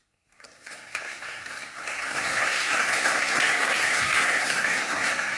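Audience applauding after a brief silence. The clapping builds over a couple of seconds, then holds steady and eases a little near the end.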